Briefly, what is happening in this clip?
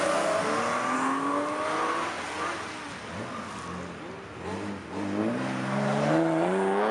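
Sports cars accelerating hard away one after another, each engine revving up in rising pulls.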